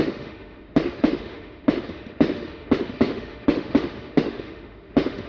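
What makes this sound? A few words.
fireworks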